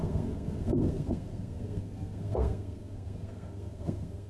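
On-board running sound of a JR 701-series electric train with Mitsubishi IGBT VVVF control. The rumble of the running gear fades as the train slows, with two thumps about a second and a half apart and a steady whine underneath.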